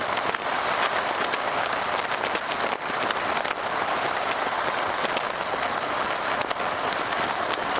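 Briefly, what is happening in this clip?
Steady rush of wind and engine noise in the open cockpit of a PT-13 Stearman biplane in flight.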